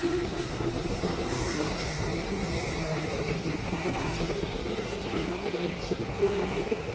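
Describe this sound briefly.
Electric commuter train accelerating away from the platform: its traction-motor whine rises steadily in pitch throughout, over the rumble and clatter of the cars rolling past.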